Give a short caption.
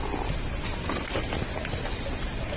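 Scattered light taps and clicks of skewered veg seekh kababs being handled and set down on a wooden board.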